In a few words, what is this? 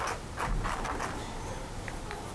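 paintbrush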